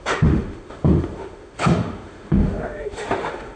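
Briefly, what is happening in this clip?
Knocks and thuds of footsteps on bare floors and of an old painted wooden drawer being tugged at by its pull.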